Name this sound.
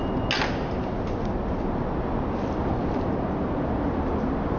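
car engine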